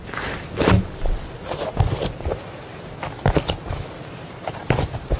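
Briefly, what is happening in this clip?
Someone sniffing and snorting hard through the nose close to the microphone: short, sharp sniffs at irregular intervals, about eight of them.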